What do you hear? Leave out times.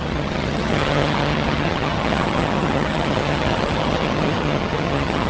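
Sea waves breaking and washing up a sandy shore, with wind buffeting the microphone.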